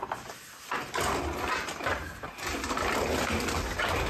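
Plastic baby walker rolling over a laminate floor: a knock about a second in, then a couple of seconds of rattling from its wheels and frame as it moves.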